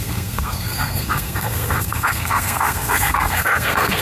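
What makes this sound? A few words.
dog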